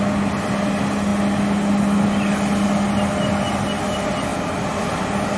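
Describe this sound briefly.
Steady low drone from a container ship's engines and machinery as it passes close by, over a hiss of wind and water.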